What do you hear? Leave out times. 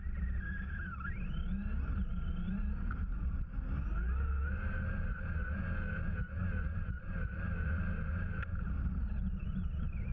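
Axial RC truck's electric motor and gears whining as it ploughs through deep snow, the pitch rising and falling with the throttle. A heavy low rumble from snow and wind buffeting the onboard microphone runs underneath.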